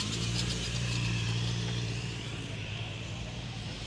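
Rally car engine running at steady revs as the car drives past at close range, growing louder about half a second in.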